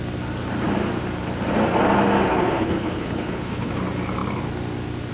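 A car engine pulling away and fading into the distance, rough enough in its running that a listener doubts the car will make it to the next farm.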